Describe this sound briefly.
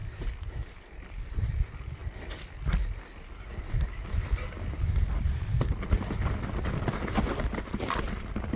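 Mountain bike riding down a rough downhill trail: tyres rolling over grass, dirt and stones, with frequent short knocks and rattles as the bike hits bumps.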